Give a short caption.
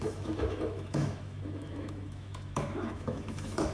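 Metal spoon scraping and clinking against the sides and bottom of a stainless steel saucepan as custard is stirred, in irregular knocks.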